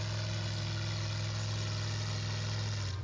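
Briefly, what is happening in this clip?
An off-road vehicle's engine runs hard at high, steady revs.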